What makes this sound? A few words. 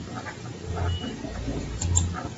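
room tone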